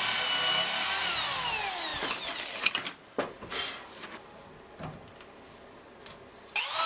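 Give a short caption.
DeWalt cordless drill running at full speed, boring into a block of wood.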